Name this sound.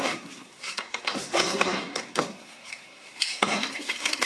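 MIG welder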